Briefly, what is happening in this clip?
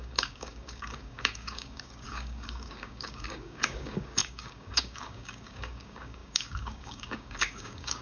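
Close-miked eating of cooked snails.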